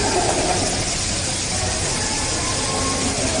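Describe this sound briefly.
Steady background noise, a constant hiss and low hum, with faint indistinct voices underneath.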